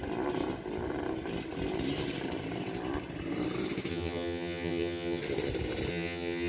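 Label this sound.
dirt bike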